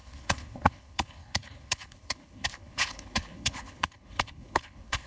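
Pestle pounding red chillies and coarse salt in a stone mortar: sharp, evenly paced knocks, about three a second.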